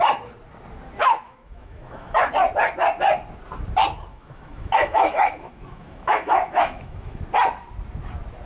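A dog barking repeatedly, single barks mixed with quick runs of three or four barks, with the last bark about seven and a half seconds in.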